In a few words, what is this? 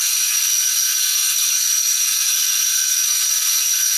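lathe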